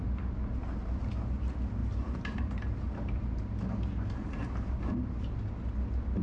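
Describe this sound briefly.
Rope being pulled and knotted around a boat's propeller shaft and a wooden board, giving scattered light knocks and rustles, over a steady low hum.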